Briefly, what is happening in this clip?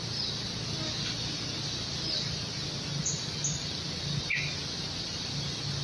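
Outdoor ambience with bird chirps.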